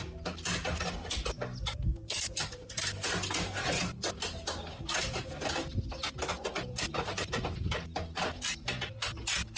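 Rapid, irregular clicks and taps of hand tools and metal parts as a replacement trunk latch is fitted and screwed into the tailgate, over a steady low hum.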